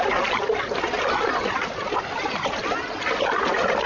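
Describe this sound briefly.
Drinking water poured from a bowl through a cloth filter, trickling and splashing into the basin below as it is strained.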